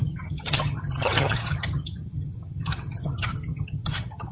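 Sea water lapping and splashing against the side of a small wooden outrigger boat, in small irregular splashes.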